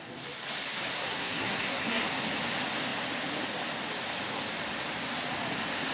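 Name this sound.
surf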